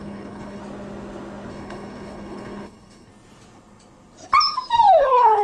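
A Newfoundland puppy gives a short yip and then a drawn-out, howl-like call that slides down in pitch, about four seconds in. Before it, a steady hum stops about two and a half seconds in.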